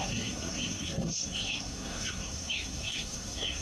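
Small birds chirping over and over in the background, short high chirps coming every few tenths of a second.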